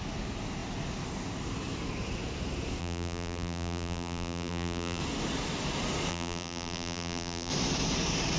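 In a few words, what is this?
traffic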